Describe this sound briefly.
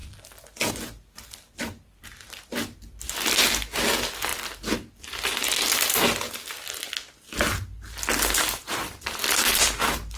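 Floam, slime packed with tiny foam beads, squeezed and pressed by hand.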